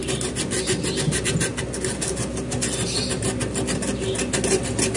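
Fine sandpaper rubbed back and forth in quick, even strokes on a rice cooker's copper switch contacts, scrubbing off the burnt black deposit. The dirty contacts keep the cooker stuck on warm, so they are being cleaned until shiny to make contact again.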